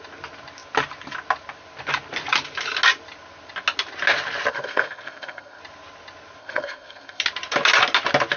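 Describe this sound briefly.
Hard plastic toy-truck parts being handled and knocked together.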